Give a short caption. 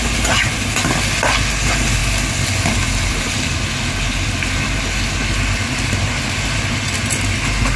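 Chopped onions sizzling as they fry in a metal pan over a wood fire, stirred with a metal utensil that scrapes and clinks against the pan.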